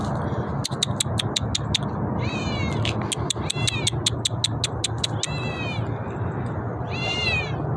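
Black kitten meowing three times in high, arching calls. Between the meows runs a fast series of sharp ticks, about six or seven a second.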